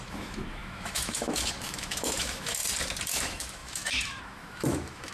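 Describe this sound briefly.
Irregular metallic clicks and clinks of hand tools working the threaded screws of a coil-spring compressor as it is loosened off a strut assembly.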